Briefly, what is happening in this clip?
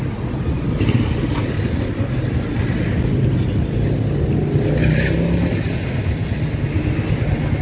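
City street ambience: a steady low rumble of road traffic, with a few faint brief sounds over it.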